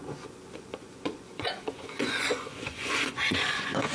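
Handling noise from a phone camera being picked up and moved: scattered clicks and knocks with some rustling, louder in the second half.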